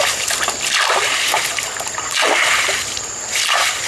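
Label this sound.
water splash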